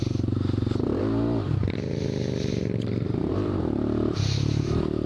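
Motorcycle engine running while riding, revving up and easing back off about a second in and again a little past the middle.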